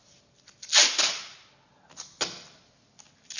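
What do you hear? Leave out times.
Adhesive tape being pulled off a roll and torn into strips: three longer rips with shorter, sharper tearing sounds between them.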